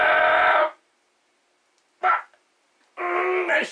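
A man's strained cry of pain, held for almost a second, then a short grunt about two seconds in and a longer groan near the end, as he presses a hot soldering iron through his fingernail.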